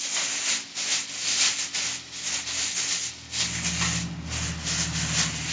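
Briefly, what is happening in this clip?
Tissue paper rustling and crinkling in a run of short crackles as it is pulled out of a gift bag.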